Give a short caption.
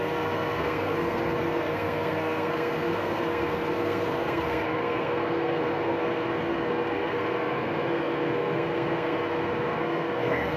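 Ryobi RBDS4601G 380-watt belt and disc sander running steadily with a constant hum.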